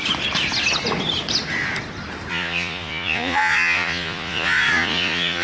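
Birds calling: light chirps, then three louder rough calls about a second apart in the second half.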